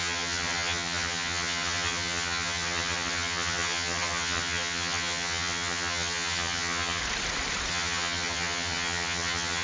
Maribor, Pekrski potok - small creek
Pekrski potok comes from the Pohorje mountains and flows through parts of the city. the little stream isn't in a good condition
(SD702 DPA4060)